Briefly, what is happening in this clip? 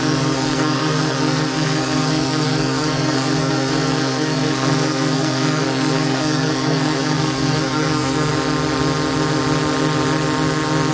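DJI S800 hexacopter's six electric motors and propellers humming steadily in flight: a layered drone whine of several steady tones that waver slightly, over a constant hiss.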